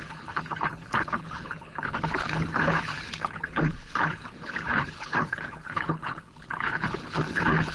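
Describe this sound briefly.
A kayak paddled through choppy water: waves slap and splash against the hull and the paddle churns the water.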